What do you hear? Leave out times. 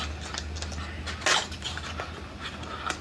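Retail packaging of a phone case being opened and handled by hand: faint rustling with a few sharp clicks.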